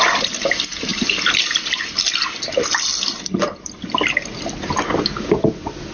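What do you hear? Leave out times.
Handheld shower sprayer rinsing hair over a salon shampoo basin, water spraying onto the head and splashing into the sink.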